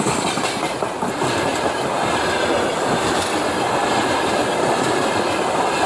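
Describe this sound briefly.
Freight train wagons rolling past close by: a steady rumble with the clickety-clack of wheels over rail joints.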